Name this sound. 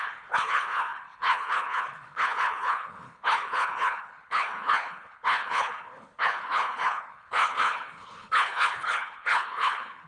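dog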